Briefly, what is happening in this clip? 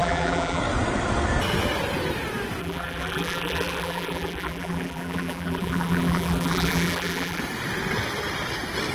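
Kubota M6040SU tractor's four-cylinder diesel engine running under load while its front blade pushes dirt, the engine pitch shifting in places.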